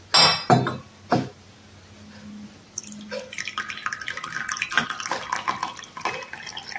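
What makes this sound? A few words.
pouring tea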